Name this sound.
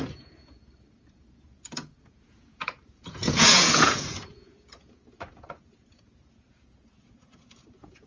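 knitting machine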